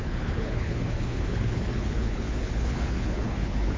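Steady low rumble of road traffic along a city street.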